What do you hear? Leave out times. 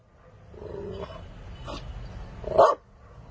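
Pit bull-type dog vocalizing: a long, loud grumbling call that cuts off sharply.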